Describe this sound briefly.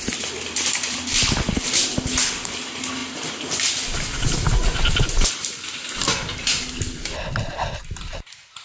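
Small-arms gunfire in a training firefight.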